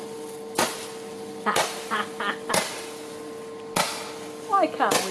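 Handheld roman candle firing: five sharp pops about a second apart, each one launching a burning star into the sky.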